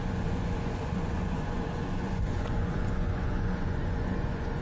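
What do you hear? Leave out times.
Electric light rail train running steadily, heard from on board.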